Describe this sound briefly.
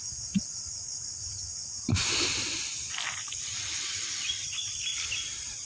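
Steady, high-pitched chorus of trilling insects in roadside forest.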